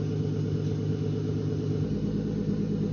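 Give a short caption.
BMW E30's turbocharged M52 straight-six idling steadily through a new 3-inch stainless turbo-back exhaust.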